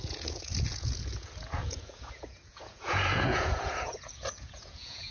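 Cattle giving one short, rough snort about three seconds in, much louder than the quiet knocks and shuffling around it.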